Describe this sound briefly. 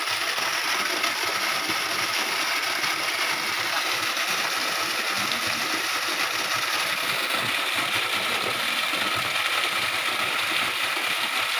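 Steady rush of a waterfall pouring into a rock pool, falling water splashing close to the microphone.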